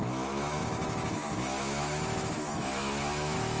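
Suzuki Gixxer SF race bike's single-cylinder engine, revved on a rear-wheel stand, with its pitch climbing, dropping back and climbing again about three times.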